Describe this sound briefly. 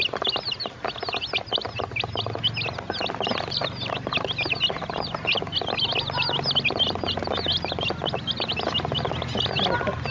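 A brood of baby chicks peeping constantly in quick, high cheeps, with many light taps of their beaks pecking feed off a plastic basin.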